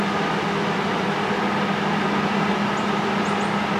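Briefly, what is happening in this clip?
An engine runs steadily with a low hum.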